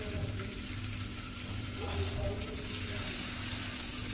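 Butter sizzling steadily in hot caramelized sugar in a nonstick pan while it is stirred with a silicone spatula, the first stage of making caramel sauce.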